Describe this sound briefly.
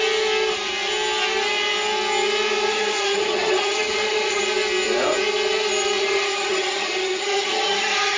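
Mini FPV racing quadcopter (QAV250 frame, four brushless motors on 5-inch two-blade props) flying indoors: a steady buzzing whine whose pitch wavers as the throttle changes.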